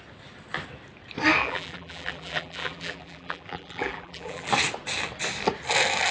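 A small child eating ice cream: wet slurping and snuffling mouth noises, with scattered light clicks of a spoon in a plastic cup.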